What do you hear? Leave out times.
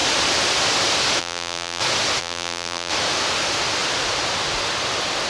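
Steady, even hiss of wind rustling through leaves and grass.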